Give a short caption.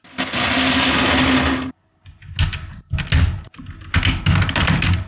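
Lego Technic parts handled and pressed together, a run of short plastic clicks and knocks.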